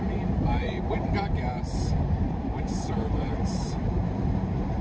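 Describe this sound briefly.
Steady road and engine rumble heard inside a car's cabin at freeway speed, with a man's voice talking over it.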